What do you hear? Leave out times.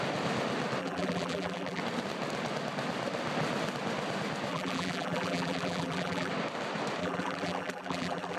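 Many machine guns on a firing line shooting at once, their bursts overlapping into continuous rapid gunfire with no pause.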